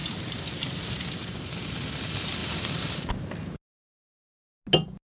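Food sizzling and crackling as it cooks hot, for about four seconds before it cuts off suddenly. A single short knock follows about a second later.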